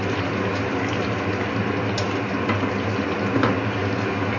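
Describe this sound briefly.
Paneer curry gravy simmering in a pan on the stove, a steady bubbling, with a few light knocks of a spoon against the pan as sugar is added.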